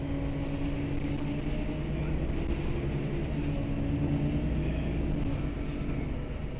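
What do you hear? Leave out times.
Mercedes-Benz Citaro city bus's engine idling at a standstill.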